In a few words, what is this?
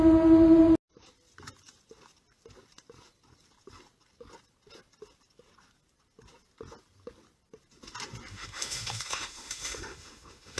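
bear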